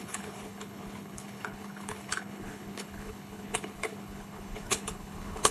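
Small hard plastic clicks and taps from the parts of an SD Gundam plastic model kit being handled, as its armour pieces are pulled off and pressed back onto the shoulders. The clicks come singly and irregularly, the sharpest one near the end.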